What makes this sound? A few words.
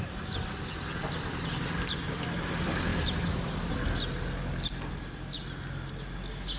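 bird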